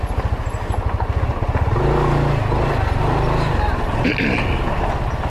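Motorcycle engine running at low speed, its pitch lifting briefly about one and a half seconds in, with a short voice-like call about three and a half seconds in.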